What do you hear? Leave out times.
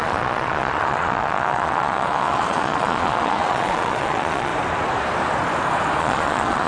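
Steady road traffic noise.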